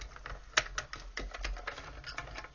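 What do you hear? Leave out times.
Hand-cranked die-cutting machine rolling a plate sandwich with a steel die and cardstock through its rollers.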